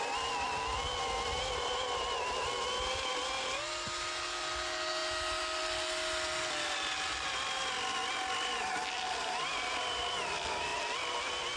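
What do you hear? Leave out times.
Cordless electric chainsaw cutting through a log, its motor whine rising and falling with the load.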